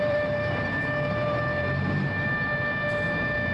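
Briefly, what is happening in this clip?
Fire station siren sounding a long ceremonial blast.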